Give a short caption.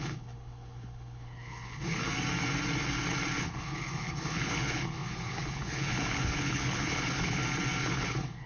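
Makeblock robot's small DC gear motors whirring under phone joystick control, their pitch sliding up and down as the speed changes.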